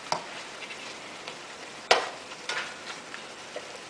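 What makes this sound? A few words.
stirring spoon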